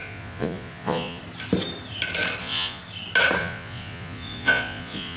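A metal spoon stirring dry flour in a glass mixing bowl: irregular clinks against the glass, a few ringing briefly, with soft scraping through the flour between them. The loudest clink comes a little past halfway.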